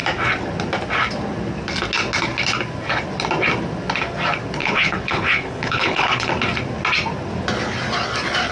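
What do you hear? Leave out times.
Metal spoon clinking and scraping against a metal wok while stirring sauce into simmering liquid. There are two bouts of quick clinks, with a softer, steadier rasping stretch between them.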